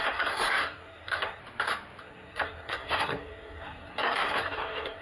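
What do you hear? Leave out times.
Metal kitchen utensils clattering while a spoon is fetched.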